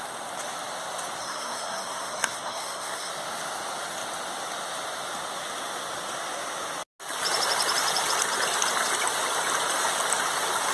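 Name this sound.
waterfall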